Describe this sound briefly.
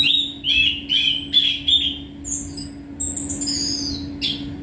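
Caged songbird singing in three long runs of quick, varied chirps and whistles, with pauses between them. A steady low hum runs underneath.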